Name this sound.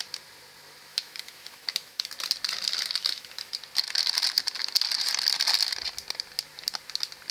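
plastic bag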